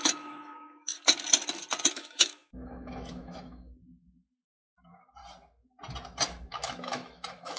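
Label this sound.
stirring stick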